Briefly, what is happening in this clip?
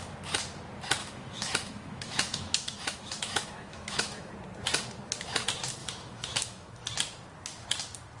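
Airsoft gunfire.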